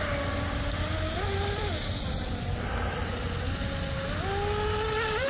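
A Proboat Recoil 2 18-inch RC boat's brushless motor whining as it runs on the water, rising in pitch with throttle about one and a half seconds in, easing back, then rising again near the end with a few quick throttle changes.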